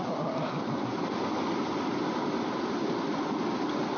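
Steady rushing of a small river's current flowing past a rocky bank.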